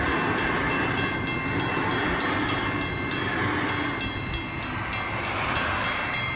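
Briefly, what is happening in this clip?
A Sydney Trains Waratah double-deck electric suburban train passes slowly over a level crossing, its carriages and wheels rumbling steadily on the rails.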